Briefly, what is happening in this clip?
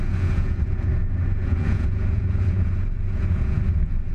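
Car driving on an uphill road: engine running steadily under load.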